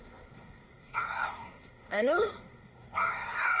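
White domestic cat meowing twice at its owner, a short meow about a second in and a longer drawn-out one near the end: hungry and asking for food.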